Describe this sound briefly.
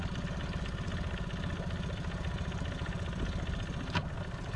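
Outboard motor on a flats skiff running steadily at low speed.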